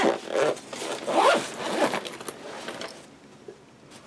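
Zipper of a FreeGrace fabric toiletry bag being zipped shut in several quick pulls over the first two and a half seconds.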